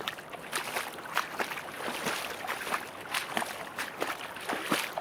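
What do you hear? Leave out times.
Someone wading through shallow sea water: legs splashing and sloshing in an uneven, continuous string of strokes, with waves washing in the background.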